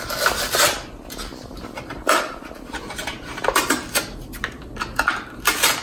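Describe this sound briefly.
Hot Wheels blister pack being torn open by hand: the cardboard backing ripping and the plastic bubble crackling in irregular spurts.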